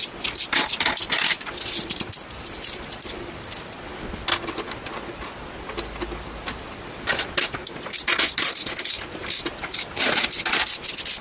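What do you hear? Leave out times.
Handfuls of British coins (£1 and 50p pieces) clinking against each other as they are picked from a pile on a desk and sorted for counting: rapid clusters of metallic clicks, with a couple of quieter stretches.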